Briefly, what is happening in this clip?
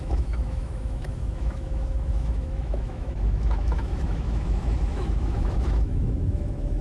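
Low, steady rumble of a vehicle driving slowly over a rough, bumpy mountain road, heard from inside the cabin, with scattered knocks and rattles from the bumps.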